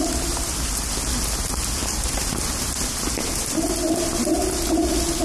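Mantled howler monkey roaring in a run of low, pulsed grunts. It breaks off about half a second in and starts again about three and a half seconds in, over scattered raindrops dripping.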